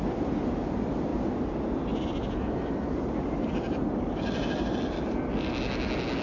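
Sheep in a flock bleating: several wavering calls, some overlapping, starting about two seconds in, over a steady low rushing noise.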